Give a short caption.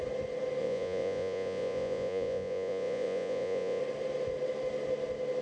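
Incubator fan running with a steady, unbroken hum.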